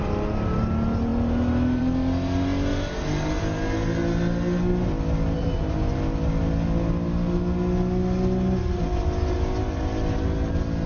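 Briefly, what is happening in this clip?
Early Porsche 911's air-cooled flat-six running hard under race acceleration, heard from inside the car.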